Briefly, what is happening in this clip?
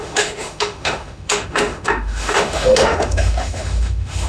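Hands working the snowblower's carburetor assembly, its plastic piece, vacuum hose and linkage, into place.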